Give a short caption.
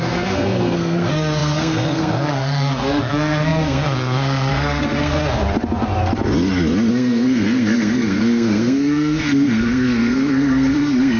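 Racing motorcycle engines running hard, several at once, their pitch rising and falling with the throttle and gear changes.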